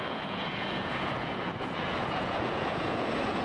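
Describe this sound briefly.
Jet airliner taking off.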